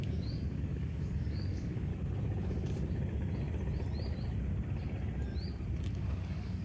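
A bird gives short rising chirps about once a second over a steady low rumble.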